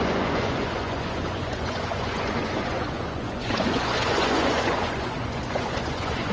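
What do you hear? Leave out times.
Ocean waves washing in.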